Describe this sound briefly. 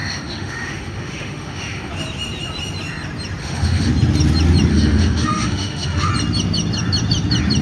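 Several birds calling, with rapid trains of short, high chirps throughout.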